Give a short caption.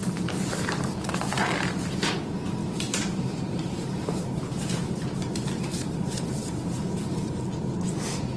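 Paper sheets and paper cutouts being handled, shuffled and laid in place.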